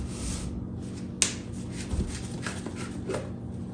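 White plastic catalyst bottle being handled in gloved hands and its cap twisted off. A soft hiss near the start, then one sharp plastic click about one and a half seconds in, followed by faint rustles and small clicks.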